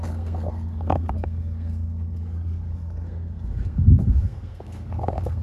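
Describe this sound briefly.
A dog being walked on a lead: scattered footsteps and small dog sounds over a steady low hum.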